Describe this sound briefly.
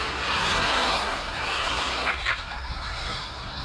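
A brushless electric RC buggy (Hobbywing 3652 5200 kV motor) driving on asphalt.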